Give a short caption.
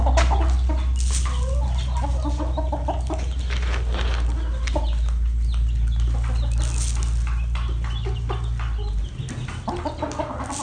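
Hens clucking as they peck at feed pellets, with scattered short sharp taps.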